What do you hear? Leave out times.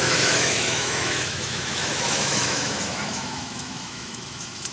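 Road traffic: the noise of passing vehicles swells and fades several times.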